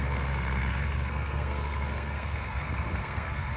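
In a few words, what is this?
tractor engine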